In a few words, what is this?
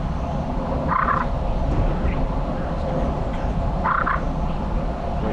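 animal call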